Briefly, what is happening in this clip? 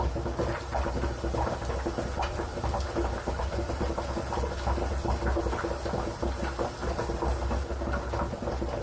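Olive oil poured in a thin stream into a plastic bucket: a faint, irregular pattering trickle over a low steady hum.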